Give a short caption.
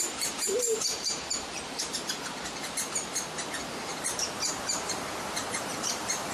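Great spotted woodpecker chick begging from the nest hole: rapid, repeated high-pitched calls that keep on throughout.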